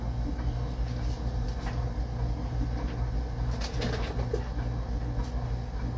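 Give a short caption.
Steady low hum of a room.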